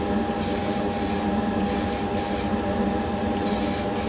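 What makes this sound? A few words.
paint spray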